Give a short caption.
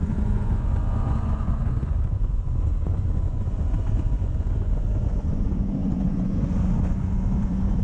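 A vehicle engine running on the move, its pitch rising and falling, under a heavy, steady rumble of wind on the microphone.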